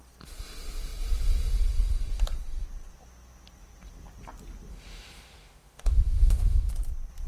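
A few scattered computer keyboard and mouse clicks as a new ticker symbol is typed in, over two stretches of low rumble.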